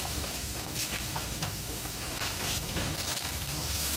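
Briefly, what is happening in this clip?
Paper being folded and creased by hand: faint scattered crackles and rustles.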